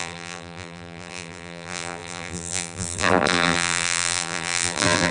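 Handling sounds on a tabletop: a printed paper pattern rustling and being moved, with a louder stretch of rustle and knocks about three seconds in and a sharp clack near the end as something hard is set down.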